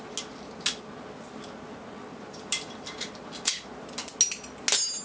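Pliers clicking and scraping against a stainless steel bar as washers stuck down with Sikaflex are worked off, a few scattered metal ticks, then a sharper metallic clink that rings briefly near the end.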